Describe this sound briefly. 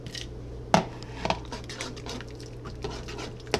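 Metal spoon clinking and scraping against a nonstick pan as red paste is stirred into boiling broth.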